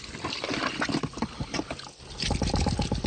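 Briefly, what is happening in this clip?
Water dribbling and trickling out of a wet zippered mesh fish trap as it is lifted and handled over wet riverbank stones, with small crackles and rustles of the mesh.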